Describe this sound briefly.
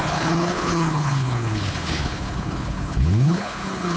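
2013 Lexus GS350 F-Sport's 3.5-litre V6 being revved through its tuned dual exhaust: one slow rev that rises and falls back.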